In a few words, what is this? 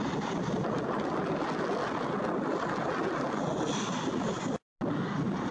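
jet engine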